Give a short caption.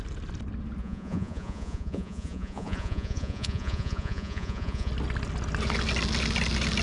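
Small boat's outboard motor running steadily at trolling speed, a low even hum.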